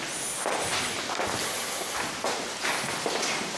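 Footsteps of people walking along a cave path, irregular steps a little more often than one a second, with light scuffing between them.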